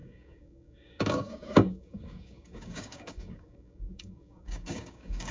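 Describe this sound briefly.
Glass pot lid lifted off a ceramic crock and set down.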